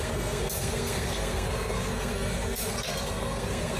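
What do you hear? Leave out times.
Diaper packaging-line machinery and conveyors running with a steady industrial din.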